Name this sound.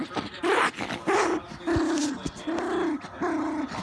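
dog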